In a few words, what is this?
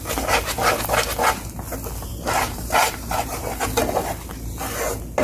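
spatula stirring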